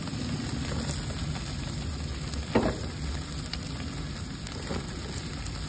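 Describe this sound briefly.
Marinated Korean barbecue meat sizzling on a grill over open flames.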